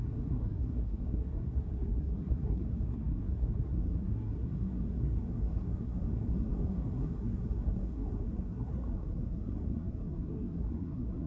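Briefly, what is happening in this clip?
Loud, steady low rumble of a Boeing 737-300 heard from inside the cabin over the wing, its CFM56 engines and airflow on short final.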